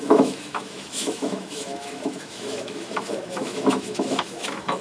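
Scattered light metal clinks and knocks, with rubbing, as a faceplate is handled and threaded onto an Atlas 618 lathe spindle by hand.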